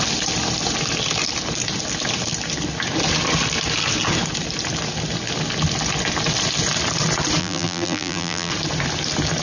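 Salmon croquette patties frying in hot vegetable oil: a steady sizzle full of crackling pops as the patties are laid into the oil.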